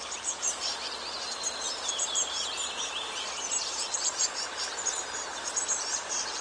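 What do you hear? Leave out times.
Songbird nestlings calling from the nest: bursts of rapid, high-pitched chirps repeating throughout, with now and then a lower run of notes that falls in pitch.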